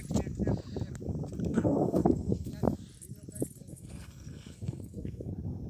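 People talking in a field, over a low rumble and irregular knocks.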